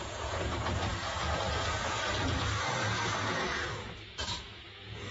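HO scale model diesel locomotive running slowly on track: its small electric motor whirs and its wheels rattle over the rails. A single sharp click comes about four and a half seconds in, after the running sound fades.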